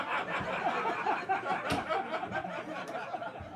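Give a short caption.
Audience laughing, many voices at once.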